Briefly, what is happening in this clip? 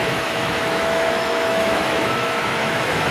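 Vacuum cleaner running steadily: an even rush of air with a constant motor whine.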